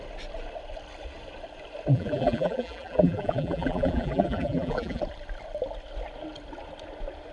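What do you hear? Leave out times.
Swimming-pool water heard through a camera held underwater: muffled bubbling and gurgling.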